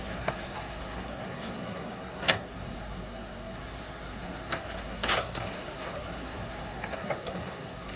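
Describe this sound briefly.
Caterpillar crawler excavator's diesel engine running steadily as it digs, its note dipping briefly a few times under load, with sharp metallic clanks and knocks from the bucket and arm scattered throughout.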